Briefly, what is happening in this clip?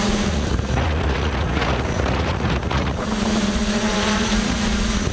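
Electric motors and propellers of a multirotor drone humming steadily in flight, the pitch stepping up and down several times as the throttle changes, with wind buffeting the microphone.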